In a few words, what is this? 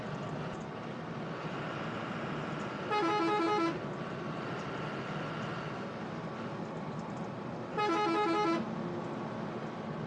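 bus horn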